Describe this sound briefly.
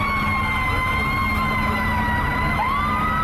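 Emergency vehicle siren sounding in a parade, a slow wail rising and falling that switches to a fast yelp in stretches, over a steady low engine drone.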